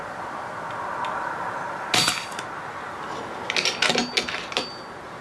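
A single sharp, moderated shot from an FX Crown PCP air rifle fitted with a Donny FL moderator, about two seconds in. About a second and a half later comes a quick run of half a dozen sharp mechanical clicks and knocks.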